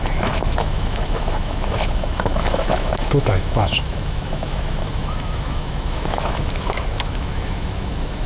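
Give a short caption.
Footsteps over dry ground and grass.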